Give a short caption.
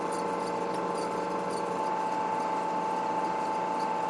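Chinon SP-300 Super 8 sound projector running with its reels spinning fast in rewind: a steady motor whine over a low hum.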